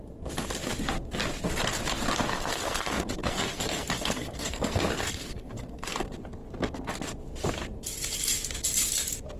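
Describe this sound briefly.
Stiff, shiny gele head-tie fabric crinkling and rustling as hands fold, pleat and tuck it, in irregular bursts of handling with a few brief pauses.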